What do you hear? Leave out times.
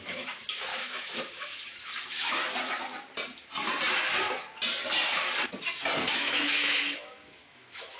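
Water running and splashing into plastic buckets and basins, with stainless steel plates and bowls clinking and clattering as they are washed and stacked.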